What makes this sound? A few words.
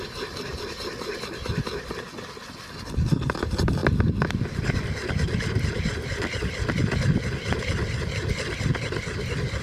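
stirring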